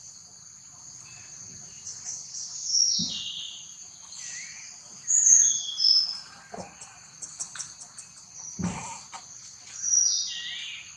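Forest ambience: a steady, high insect drone throughout, with several short calls sliding downward in pitch and a few soft knocks, the loudest near the end.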